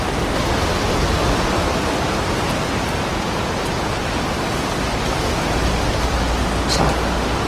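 Steady, even outdoor background hiss with no distinct events in it.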